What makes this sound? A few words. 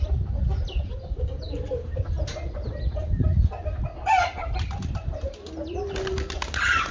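rooster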